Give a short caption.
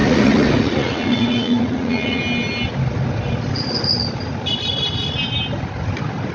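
Road traffic with vehicle horns sounding again and again.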